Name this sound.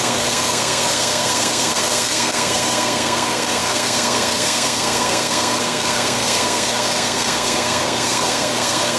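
welding arc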